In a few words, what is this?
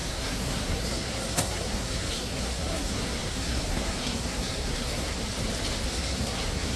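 rain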